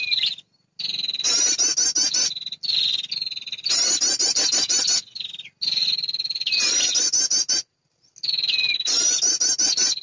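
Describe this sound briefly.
Female prinia (perenjak) calls played as a bird-trapping lure.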